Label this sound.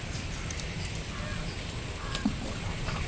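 bird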